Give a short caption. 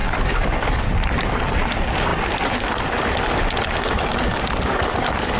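Mountain bike rolling over a gravel trail: steady tyre and wind noise with many small sharp clicks and rattles from stones and the bike.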